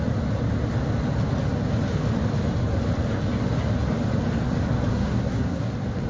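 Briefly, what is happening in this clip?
Wirtgen W 220i cold milling machine at work, a steady heavy running noise.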